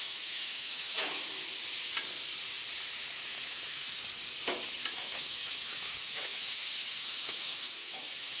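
Squid strips and lardo sizzling in hot fat on a steel plancha griddle plate. A metal spatula scrapes and taps on the plate a few times as the pieces are turned.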